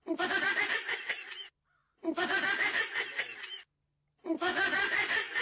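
A frog screaming with its mouth wide open, three long harsh cries of about one and a half seconds each with short pauses between them: the distress scream a frog gives when it feels threatened.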